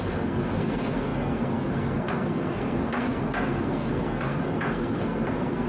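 Low room noise with a handful of light, scattered clicks or taps, spread unevenly over a few seconds.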